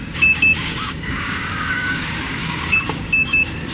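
Small DC gear motors of an Arduino robot car whirring as it drives, with several short, high beeps of one pitch, mostly in pairs, near the start and again about three seconds in.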